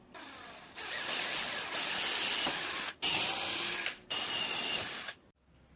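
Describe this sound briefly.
Hand carving on cypress wood.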